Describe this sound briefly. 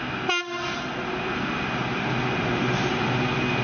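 Diesel freight locomotive, a Class 66, approaching and passing at speed with its engine running and a steady horn-like tone that drops in pitch as it goes by.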